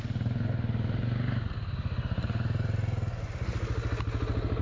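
KTM 950 Super Enduro's V-twin engine idling steadily with an even pulsing beat, with one light click about four seconds in.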